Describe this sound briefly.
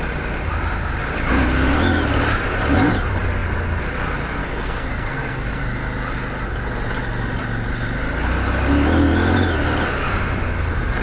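CF Moto 800MT Touring's parallel-twin engine running under way on a rough gravel track, over a steady rush of riding noise.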